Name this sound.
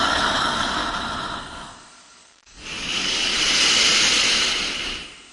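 breathing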